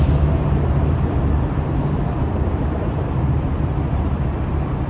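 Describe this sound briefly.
Metrolink commuter train pulling away: a steady low rumble that slowly fades, under an even hiss of traffic.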